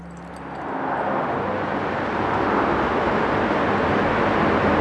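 Road noise of a moving car fading in and growing steadily louder, heard from inside the car: a steady rush of tyres and engine over a low hum.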